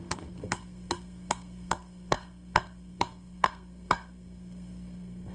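A knife striking a wooden board in an even rhythm, about a dozen sharp knocks a little over two a second, stopping about four seconds in. A faint steady low hum runs underneath.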